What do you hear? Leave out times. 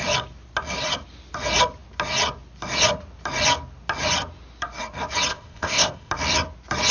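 Hickory hammer handle being hand-sanded with an abrasive strip pulled back and forth around it, shoeshine-style.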